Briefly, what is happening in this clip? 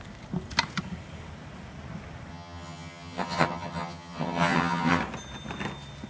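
Handling noise as a firefighter works with tools and PVC pipe pieces on asphalt.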